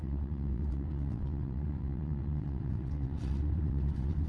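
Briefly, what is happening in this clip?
Steady low rumble of a TGV running along the track, heard from inside the passenger car, with a few faint clicks and one sharp tick.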